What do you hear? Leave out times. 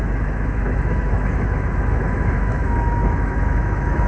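Tosaden Kotsu streetcar running past on street tracks amid road traffic.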